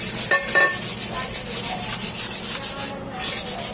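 Sandpaper (240 grit) rubbed by hand over a rusty motorcycle rim in quick, even back-and-forth strokes, stripping rust and old paint before primer. Two short ringing clicks come about half a second in.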